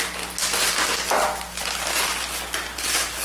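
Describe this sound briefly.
Plastic bag of light brown sugar crinkling and rustling as it is opened and tipped, with sugar pouring into a plastic measuring cup.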